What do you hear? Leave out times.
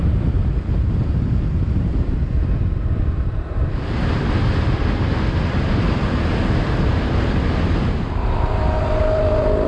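Heavy wind rush on the microphone of a motorcycle at road speed, with the bike's engine running underneath. The sound changes abruptly a few times where the footage is cut.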